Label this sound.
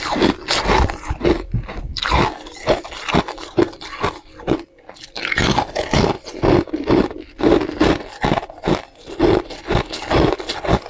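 ice chewing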